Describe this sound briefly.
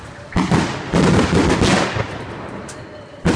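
Aerial fireworks bursting in a dense run of overlapping bangs.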